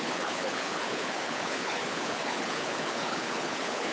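Shallow rocky creek flowing steadily, an even rush of running water.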